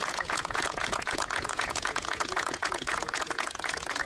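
A group of people applauding, many hands clapping at once in a dense, uneven patter.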